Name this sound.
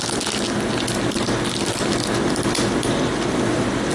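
plastic bag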